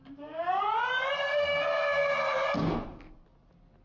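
A long, effect-processed voice note that rises in pitch over about the first second and then holds. It is cut off about three seconds in by a sharp crash of the door breaking.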